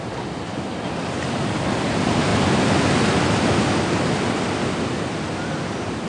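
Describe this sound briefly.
Ocean waves breaking and washing back in slow swells.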